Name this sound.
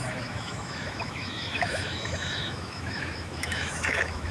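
fish splashing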